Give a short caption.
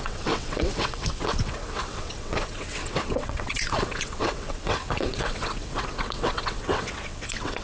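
Close-miked eating.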